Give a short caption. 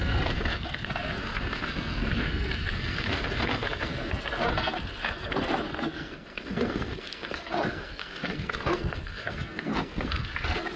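Mountain bike ridden fast downhill on a dirt trail: tyres crunching over gravel and roots with constant rattling clicks and knocks from the bike. Wind rumbles on the microphone during the fast opening stretch.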